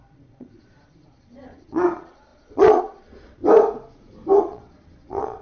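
A dog barking repeatedly, five single barks about a second apart, starting about two seconds in.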